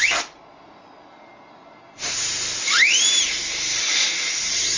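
Can of compressed air spraying into a 3D printer's cooling fan: a short blast at the start, then a long steady hiss from about two seconds in, with a brief rising whistle a second after it starts.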